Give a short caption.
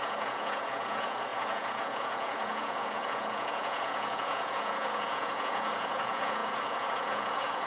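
Drill press running steadily while a reamer in its chuck sizes the pin holes through a gear and slip clutch.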